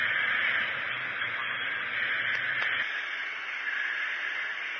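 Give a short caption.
Steady rushing hiss of jet aircraft noise, thin and narrow in tone.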